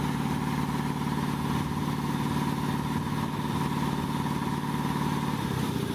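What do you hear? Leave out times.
Ingersoll Rand 10 hp air compressor pump running steadily.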